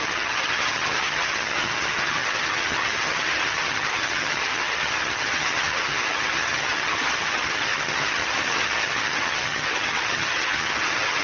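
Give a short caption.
Shallow mountain river running over a rocky bed: a steady, even rush of water.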